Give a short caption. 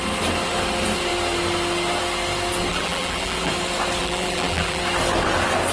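Rear-loader garbage truck at work: its engine and compactor machinery running with a steady mechanical hum.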